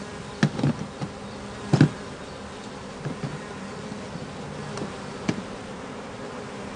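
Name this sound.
honeybee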